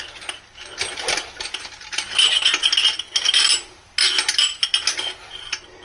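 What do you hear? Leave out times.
Plastic sink waste-trap fittings being handled and pushed together.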